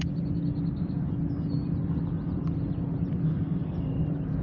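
Steady low drone of outboard boat motors running on the lake.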